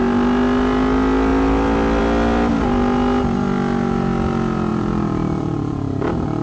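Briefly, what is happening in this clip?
Kawasaki Ninja 250's parallel-twin engine running through a very noisy aftermarket tin-can exhaust while riding.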